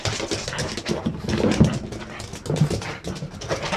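A pug running about excitedly on a laminate floor: a quick patter and scrabble of paws and claws, with panting and a few short whimpering vocal sounds near the middle.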